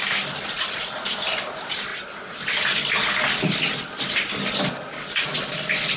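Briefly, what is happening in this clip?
Handheld shower head spraying water onto clothes and splashing into a bathtub: a continuous hiss of running water that swells and fades as the spray moves.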